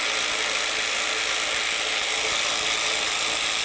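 Cordless electric ratchet running continuously at a steady speed, spinning out a headlight-bracket mounting bolt, then cutting off suddenly at the end.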